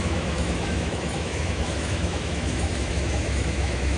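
Steady low rumble of a classic convertible driving, heard from inside the open car: engine, road and wind noise.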